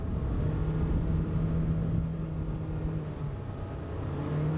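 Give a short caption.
Polaris Ranger XP 1000 side-by-side's twin-cylinder engine running under load while driving over snow, with a dense rumble and rattle from the ride.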